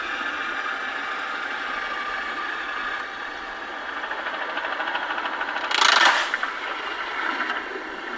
Kaliningrad, Russia, underwater recording of approaching boat
little motoric boat approaching. hydrophone recording
Kaliningrad, Kaliningradskaya oblast, Russia, 8 June